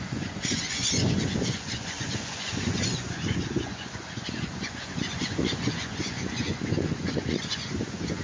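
Many gulls calling in short, harsh cries over waves washing and surging among the rocks of a sea shore.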